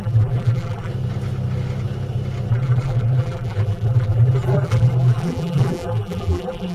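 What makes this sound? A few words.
car engine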